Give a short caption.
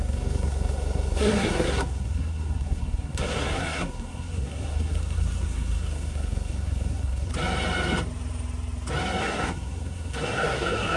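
All-terrain vehicle's engine running with a steady low drone, revving up in about five short bursts as the stuck vehicle is eased forward.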